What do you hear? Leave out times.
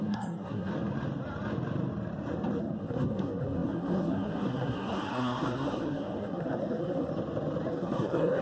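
Riding noise of a pedal tricycle rolling over concrete: a steady rumble with many small rattles from its metal sidecar frame, and faint voices in the background.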